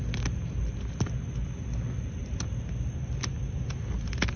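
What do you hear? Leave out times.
Steady high-pitched drone of an insect chorus, unbroken throughout.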